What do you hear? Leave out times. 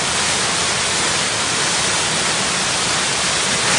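Rain-swollen creek in flood, fast-moving water rushing and churning against a concrete bridge pier and wall: a loud, steady rushing.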